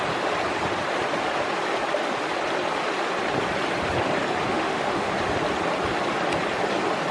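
Running stream water making a steady rushing noise.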